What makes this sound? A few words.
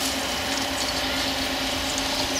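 level crossing barrier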